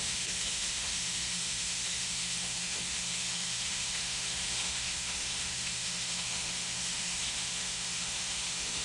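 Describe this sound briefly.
Onions and cabbage sizzling in a hot skillet.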